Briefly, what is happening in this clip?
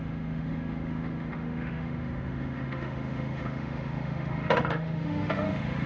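Small lawn mower engine running at a steady pitch.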